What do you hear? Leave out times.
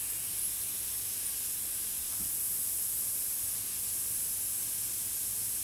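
Harbor Freight double-action suction-feed airbrush hissing steadily as it sprays paint.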